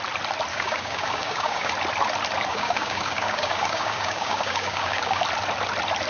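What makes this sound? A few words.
running water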